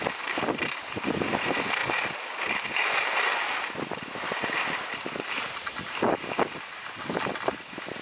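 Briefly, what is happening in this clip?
Skis scraping over icy, hard-packed snow on a downhill run: a loud, rasping noise full of short crackles that swells and fades, mixed with wind on the microphone.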